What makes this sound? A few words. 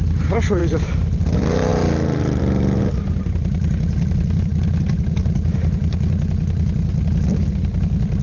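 ATV engine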